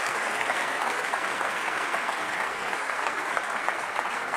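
Large audience applauding, a dense, steady clapping at the close of a talk.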